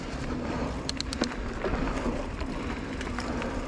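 Mountain bike rolling along a dirt trail: a steady rushing noise of tyres and moving air, with a quick cluster of sharp clicks and rattles about a second in.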